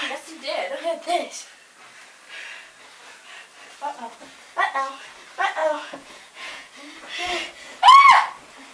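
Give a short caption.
Children shrieking and screaming with laughter while play-wrestling.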